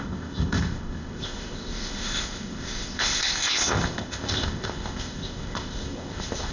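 A folding umbrella being opened in a doorway: a rustle and whoosh of fabric about three to four seconds in, the loudest part, between a soft knock just under a second in and a short clatter near the end from the door being handled.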